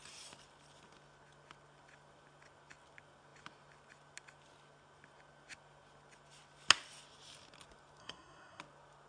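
Scattered light clicks and taps from handling a small circuit board and a soldering iron working on its SOIC8 chip pins, with one sharp, louder click a little after halfway, over a steady low hum.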